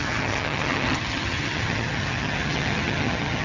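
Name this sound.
freight train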